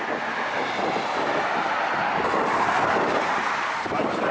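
Road traffic on a wide city street: a steady rush of passing vehicles, swelling slightly towards the middle.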